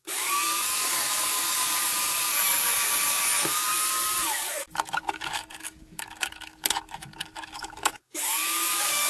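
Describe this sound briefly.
Metal parts and tools handled on a workbench with scattered clicks and knocks.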